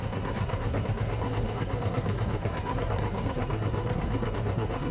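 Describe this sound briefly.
A small tour boat's engine running with a rapid, even chugging.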